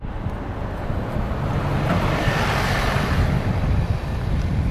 Sound effects > Vehicles
A bus passes by
bus-stop, bus, Passing